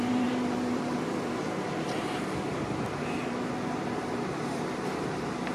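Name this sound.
machinery hum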